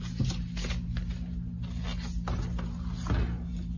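Ribbon spools being handled on a cutting mat: a soft knock about half a second in and a louder one near the end as grosgrain ribbon is pulled off its spool, with faint rustling, over a steady low hum.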